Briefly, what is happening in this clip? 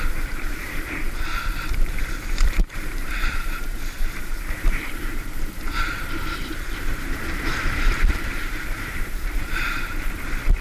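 Wind buffeting the camera microphone on a moving hybrid bicycle, with steady low rumble from the tyres on the paved trail.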